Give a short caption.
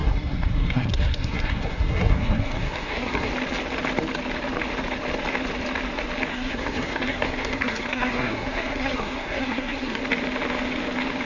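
Wind buffeting the microphone during a mountain bike ride, over the steady rolling noise of the bike on a dirt trail with small rattles.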